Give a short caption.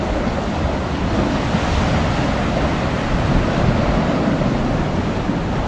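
Sea surf breaking and washing over rocks, with wind buffeting the microphone as a heavy low rumble.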